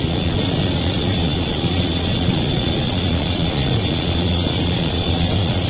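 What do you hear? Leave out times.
Steady jet noise inside an F/A-18 Super Hornet's cockpit during climb-out, with the landing gear retracting. A constant high whine sits over a low rumble from the twin jet engines.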